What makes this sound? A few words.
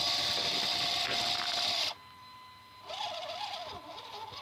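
RC car motor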